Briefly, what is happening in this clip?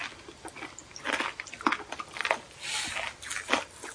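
Mouthfuls of sour Pop Rocks popping candy crackling and crunching as they are chewed.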